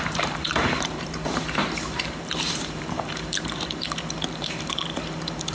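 A fork set down with a clink in a small bowl, followed by faint chewing with small, scattered mouth clicks.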